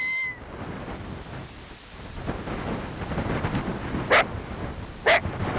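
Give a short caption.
Trapped coyote calling.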